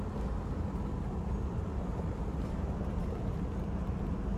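Steady rumble of a moving car: road and wind noise with a low hum underneath, cutting off suddenly near the end.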